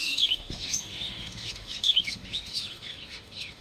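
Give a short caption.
A flock of budgerigars chattering.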